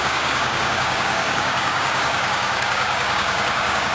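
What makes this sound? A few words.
motorcycle engine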